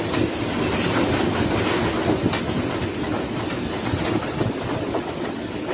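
Hurricane wind blowing hard through a roof torn open, a steady heavy rush with sharp knocks and rattles every second or two from loose corrugated metal roof sheets.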